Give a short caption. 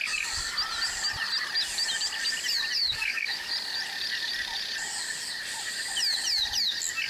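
Bushveld chorus of small wild animals: a steady high drone.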